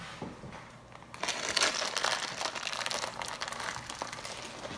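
Plastic candy wrappers crinkling as they are handled, starting about one and a half seconds in and going on in a busy, crackly rustle until near the end.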